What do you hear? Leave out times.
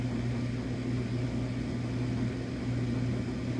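Steady low electrical hum of a motor or appliance in the room, with a faint hiss under it and no change throughout.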